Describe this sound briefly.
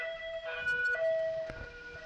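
Vehicle horns honking in slow street traffic.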